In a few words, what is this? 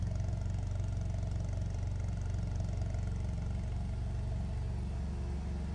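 motorcycle engine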